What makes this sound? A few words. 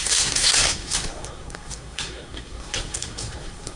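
foil wrapper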